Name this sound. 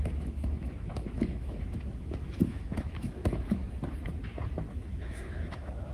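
medicine ball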